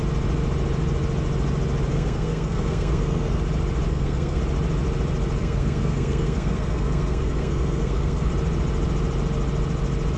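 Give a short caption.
Helicopter in flight: a steady, loud drone of engine and rotors with a constant low hum and a higher steady tone.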